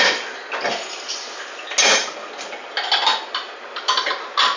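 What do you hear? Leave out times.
Stainless lever-press citrus juicer clanking as orange halves are pressed: a few sharp metal knocks.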